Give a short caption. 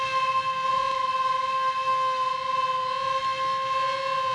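Air-raid siren sounding one loud steady tone.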